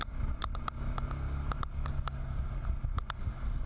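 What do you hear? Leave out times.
Dirt bike engine running while riding a rough dirt trail, with heavy wind buffeting on the microphone and frequent sharp knocks and rattles from the bike going over the ground.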